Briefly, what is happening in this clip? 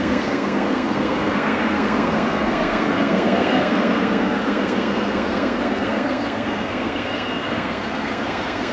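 Jet engines of a Boeing 777-300ER (GE90 turbofans) at taxi power: a steady rushing drone.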